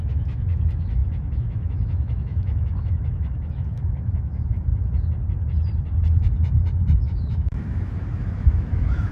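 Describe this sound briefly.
Miniature Schnauzer panting quickly and evenly, over a steady low rumble.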